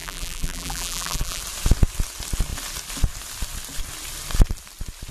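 Chopped onions, garlic and curry leaves sizzling in hot oil in a frying pan, a steady hiss with scattered pops and crackles.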